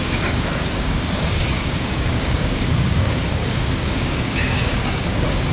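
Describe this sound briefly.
A cricket chirping steadily.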